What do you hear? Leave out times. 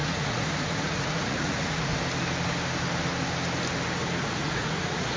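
Steady rain falling, with a few sharp raindrop ticks and a steady low hum underneath.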